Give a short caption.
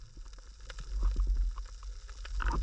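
Muffled underwater water noise picked up by a submerged camera: a steady low rumble with irregular gurgles and short knocks.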